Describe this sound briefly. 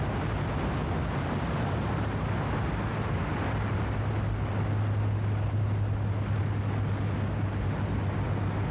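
Surf and wind rushing steadily on the microphone.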